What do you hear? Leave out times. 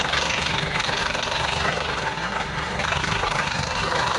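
Yanmar 1145 tractor's diesel engine running steadily while the tractor pulls a five-shank subsoiler through the soil.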